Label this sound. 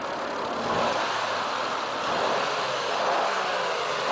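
car engine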